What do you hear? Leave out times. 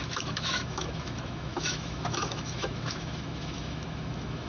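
Scattered clicks, taps and rustles of hands and a phone working among a truck's dashboard wiring harness, over a steady low hum.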